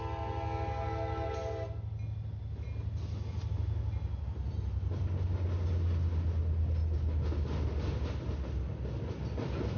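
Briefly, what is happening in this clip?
CSX freight train passing through a grade crossing.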